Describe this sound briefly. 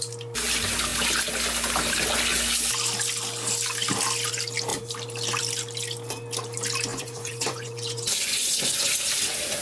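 Mulberry leaves being swished and squeezed by hand in water in a stainless steel bowl in a sink, with a steady low hum underneath.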